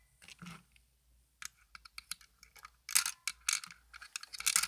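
Small plastic Lego carrot pieces clicking and clattering as they are dropped back into a toy produce stand's dispenser, in several short bursts of light clicks.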